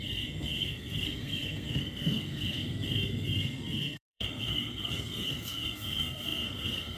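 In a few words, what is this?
cricket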